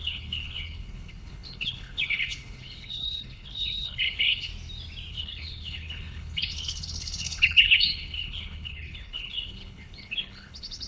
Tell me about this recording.
Recorded in a forest near small valley. Recorded with ZOOM H5 and LOM Uši Pro, Olson Wing array. Best with headphones.